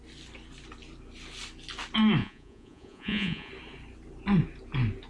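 Eating sounds: a mouthful of burger being chewed, with several short hummed "mm" sounds that fall in pitch, the loudest about two seconds in, and a breathy exhale about three seconds in.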